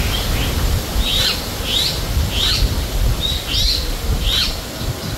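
A small songbird in the trees calling with a series of short, high chirps, roughly one or two a second, over a faint low background rumble.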